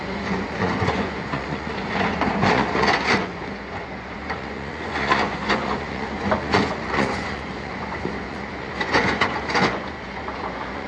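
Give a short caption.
JCB JS200 tracked excavator's diesel engine running steadily under load.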